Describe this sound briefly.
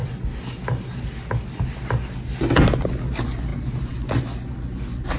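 Hands mixing flour, cornmeal and water and kneading it into spinner dumpling dough in a stainless steel bowl.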